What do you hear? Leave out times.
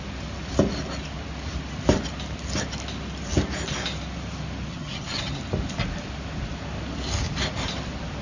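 A large chef's knife slicing raw beef on a round wooden chopping board: the blade drawing through the meat, with scattered knocks as it meets the wood.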